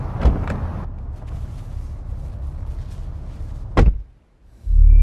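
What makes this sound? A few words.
car door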